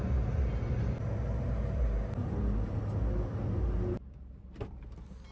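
Interior noise of a car cruising at motorway speed: a loud, steady low road-and-engine rumble with wind hiss. About four seconds in it drops suddenly to a much quieter cabin hum.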